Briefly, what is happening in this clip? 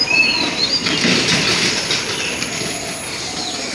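Outdoor rural ambience.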